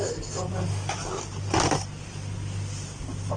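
A steady low hum runs under faint voices, broken a little past one and a half seconds in by one short, sharp noise, the loudest thing here.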